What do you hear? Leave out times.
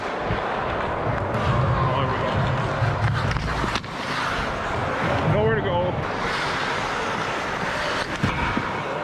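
Ice hockey game heard from a goalie's helmet-mounted camera mic: skate blades scraping the ice over a steady arena din.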